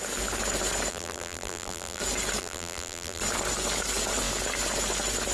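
Thick coconut fish curry boiling vigorously in an earthenware pot: a steady, dense bubbling and popping. It starts just after a brief silence, with a faint steady high whine underneath.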